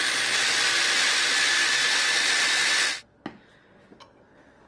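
Moulinex electric mini chopper running, its blade puréeing broccoli, cheddar and pasta water into a sauce. The motor cuts off suddenly about three seconds in, and a few light clicks of the plastic bowl being handled follow.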